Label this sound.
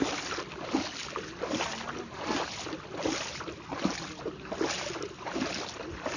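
water splashing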